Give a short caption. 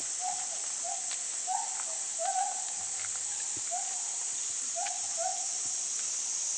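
Steady high buzzing of summer cicadas, over a repeated low hooting call from an unseen animal.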